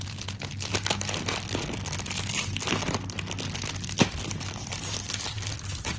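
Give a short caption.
Clear plastic snack-cake wrapper crinkling and crumpling in the hands, with some tearing as it is opened.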